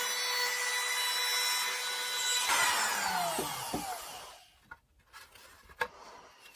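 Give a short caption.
Compact trim router running at high speed, milling a slot into plywood; its steady whine dips slightly in pitch when the bit loads in the cut.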